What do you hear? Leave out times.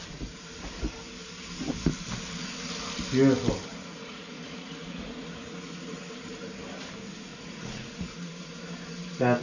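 A metal rod scraping and knocking inside a rusted cast-iron drain pipe, with many sharp clicks and scrapes as debris is fished out.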